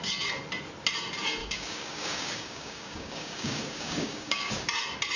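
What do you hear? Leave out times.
Metal skimmer scraping and knocking against an aluminium pot as julienned carrots are stirred, several sharp clanks over a steady frying sizzle: the carrots are frying in oil as part of the plov base.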